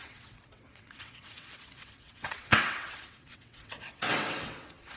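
Kitchen knife cutting through a raw yam on a wooden cutting board: a sharp knock as the blade comes down on the board about two and a half seconds in, and a rasping sawing cut through the yam near the end.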